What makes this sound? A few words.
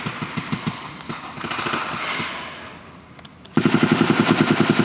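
machine gun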